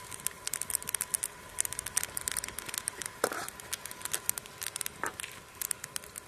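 Dried wild rue seeds (esfand) crackling and popping on hot embers: a dense run of quick sharp pops, with two louder ones about three and a half and five seconds in.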